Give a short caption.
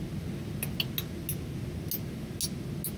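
A string of about nine short, sharp clicks at a computer, unevenly spaced, with quiet between them.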